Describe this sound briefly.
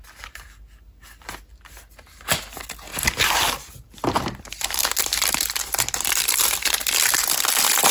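Hands tearing open a kraft-paper soap pack and crinkling its plastic wrap, in several long rasping stretches with short clicks and taps between them.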